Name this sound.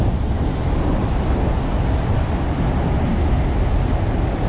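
ocean surf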